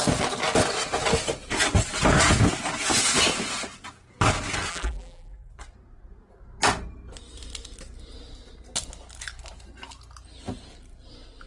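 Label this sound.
cat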